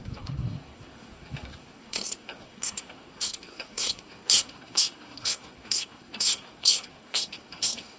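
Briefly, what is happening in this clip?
Hand ratchet wrench clicking as it turns the differential's pinion-shaft lock bolt in a 2004 Dodge Ram 1500 rear axle.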